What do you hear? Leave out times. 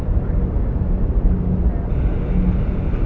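Sound-designed hyperspace ambience for a Venator-class Star Destroyer's bridge: a steady deep rumble with a low hum.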